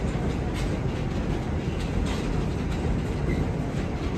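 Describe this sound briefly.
R142 subway train running on the elevated track, heard from inside the car: a steady rumble of wheels on rail with clicks over rail joints, and brief high-pitched wheel squeals in the later part.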